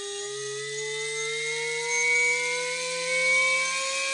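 Mini-quad brushless motor spinning a propeller, its whine rising steadily in pitch as the throttle is raised.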